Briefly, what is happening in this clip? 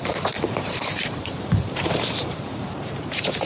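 Packing material being pulled off a new leather handbag: plastic wrap and tissue paper crinkling and tearing in short, scattered rustles, mixed with sharp little clicks and taps.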